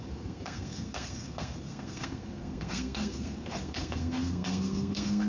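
Chalk writing on a blackboard: a string of faint, irregular taps and scratches as the chalk strokes out letters.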